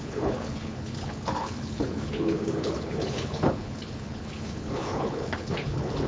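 Scattered light clicks and knocks of gloved hands working at metal fittings and hoses on a Volvo D13 engine, over a faint steady hum.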